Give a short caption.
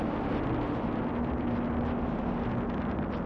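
Airflow in flight rushing over the camera's microphone: a loud, steady wind roar, heaviest in the low end.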